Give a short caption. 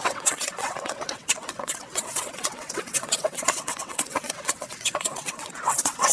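Close-miked eating sounds: a dense, irregular run of sticky, wet clicks and smacks from chewing and from plastic-gloved hands pulling apart saucy, cheese-covered chicken.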